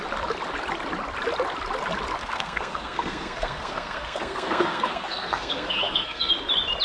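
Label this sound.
river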